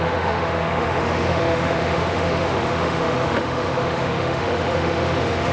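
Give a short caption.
A pickup truck's engine idling, a steady hum with several constant tones.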